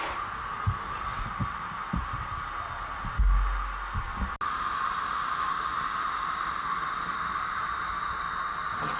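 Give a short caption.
A knife chopping a roll of potato dough into bite-sized pieces against a wooden worktop.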